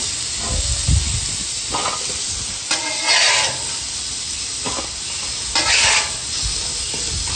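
Steak fries sizzling in oil on a Camp Chef Gridiron griddle, over a steady hiss, while a metal spatula scrapes across the griddle top several times to push and turn them.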